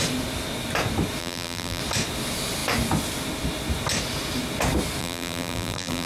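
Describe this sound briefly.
Stepper exercise machine clicking with each step.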